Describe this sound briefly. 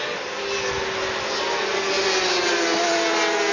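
Racing motorcycle engines at high revs, several at once, their pitch rising and falling as the bikes accelerate and slow through the corners.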